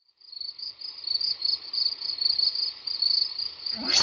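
Crickets chirping in a steady, high, pulsing trill that fades in about half a second in.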